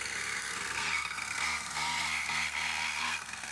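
Small two-stroke gasoline engine of a large-scale RC monster truck running at idle. About a second in, the throttle is blipped in a quick run of short revs, about four a second.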